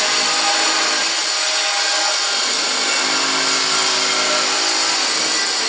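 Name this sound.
power tool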